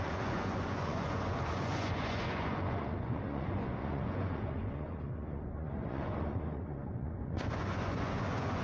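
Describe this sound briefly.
Steady outdoor rumble beside a parked motor coach, heavy with wind buffeting the microphone.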